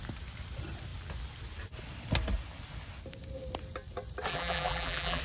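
Chicken sizzling in a frying pan over a campfire, with a few sharp crackles. About four seconds in, sauce poured into the hot pan sets off a much louder sizzle.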